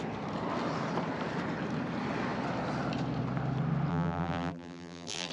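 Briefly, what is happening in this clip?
Steady rushing of road traffic and wind on the microphone.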